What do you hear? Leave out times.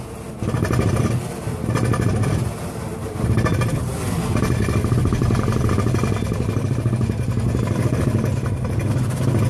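Industrial machine with spinning rolls running loudly: a steady low drone with a fast fluttering rattle.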